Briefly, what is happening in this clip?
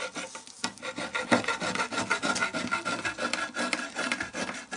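Hand-held lever can opener cutting around the rim of a lacquered tin can lid: a fast run of rasping metal-on-metal strokes with a few brief pauses.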